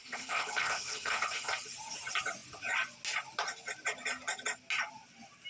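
Steel ladle scraping and clinking against a metal kadhai at an irregular pace while onion paste, garlic and green chillies are stir-fried in oil, over a steady sizzle.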